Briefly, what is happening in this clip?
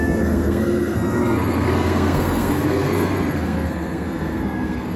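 Automated side-loader garbage truck's engine running as it pulls away down the street, with several short air-brake hisses.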